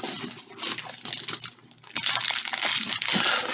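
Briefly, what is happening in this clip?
Clear plastic bags of diamond-painting drills being pulled out and handled: plastic rustling and crinkling in bursts, with short pauses between them.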